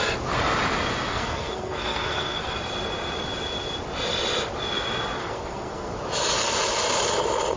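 Instant cup ramen noodles slurped from the chopsticks: breathy sucking sounds in the first half, then one loud, long slurp near the end.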